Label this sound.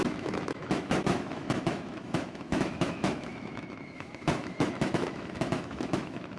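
fireworks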